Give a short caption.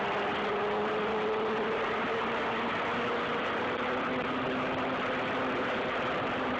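Plastic Big Wheel tricycle rolling at high speed: a loud, steady noise of its hard wheels on the ground.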